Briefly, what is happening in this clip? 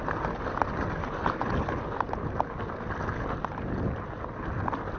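Wind rumbling across the microphone of a bike-mounted camera, over tyres crunching on loose gravel, with frequent sharp clicks and rattles as the e-mountain bike rides fast over the rough track.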